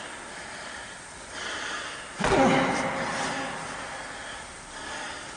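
Two men trading arm contact in chi sau sparring, with breathing and scuffling. One sharp smack about 2.3 s in is the loudest moment, followed by a short falling vocal sound.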